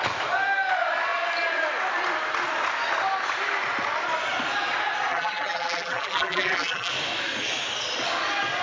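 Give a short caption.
Live court sound of an indoor basketball game: a basketball bouncing on the hardwood floor amid the voices of players and spectators, echoing in a large gym.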